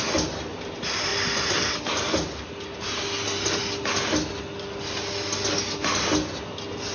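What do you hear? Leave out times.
Automatic paper dona (bowl) making machine running with a steady hum and a constant tone.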